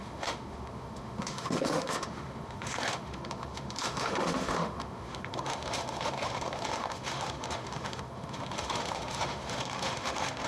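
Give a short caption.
Cardboard box being opened and a variable frequency drive unpacked from its cardboard end caps and plastic bag: cardboard rubbing and scraping, plastic crinkling and scattered sharp knocks of packing and unit on the bench.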